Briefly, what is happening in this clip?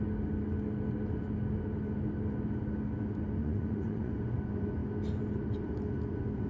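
Cabin noise inside a Boeing 737 MAX 8 on the ground.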